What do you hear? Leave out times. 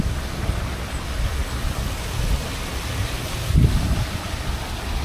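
Wind noise on an outdoor microphone.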